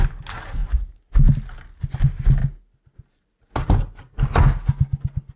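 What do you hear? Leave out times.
Cardboard trading-card hobby box being handled and opened by gloved hands: a series of thunks and knocks against the table.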